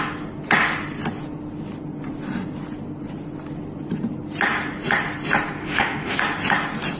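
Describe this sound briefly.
Kitchen knife chopping red onion on a wooden cutting board: sharp, irregular knocks.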